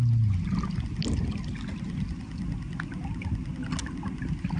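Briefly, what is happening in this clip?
Muffled underwater sound from an iPhone held below the surface: a low rumble of moving water with scattered clicks and taps.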